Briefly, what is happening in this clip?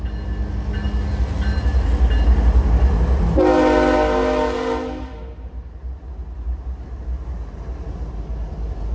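Train horn, a chord of several tones, sounding in blasts.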